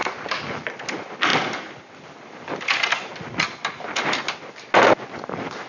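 Doors in a hard corridor: metal double doors knocking shut, then another door pushed open with a sharp bang about five seconds in, among several smaller knocks and footsteps.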